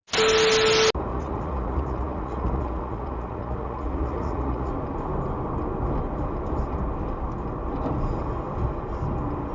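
Steady road and engine noise of a car driving at highway speed, heard from inside the cabin. Just after the start, a loud burst of hiss with a steady beep-like tone cuts in and stops abruptly after under a second. Near the end there is a short sharp sound with a brief rising tone.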